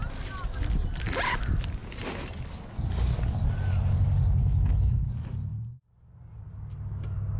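Zipper of a fabric backpack being pulled, with the bag rustling as a hand rummages inside; the loudest zip comes about a second in. A low rumble runs underneath, heaviest in the middle, and cuts off suddenly about five and a half seconds in before slowly coming back.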